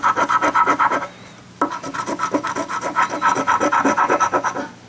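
A coin scratching the coating off a paper scratch-off lottery ticket in rapid back-and-forth strokes, with a short pause just over a second in before the scratching resumes.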